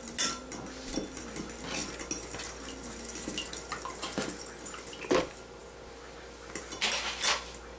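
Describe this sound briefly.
Fork whisking egg white in a porcelain teacup, the metal tines clicking rapidly against the cup.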